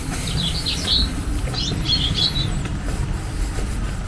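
A songbird calling in two short phrases of chirps, one about half a second in and one about two seconds in, over a low steady rumble.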